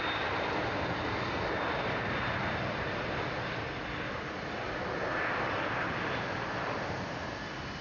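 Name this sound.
jet engine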